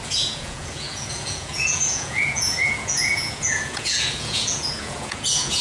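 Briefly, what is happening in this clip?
Small birds chirping in repeated bursts of quick high notes.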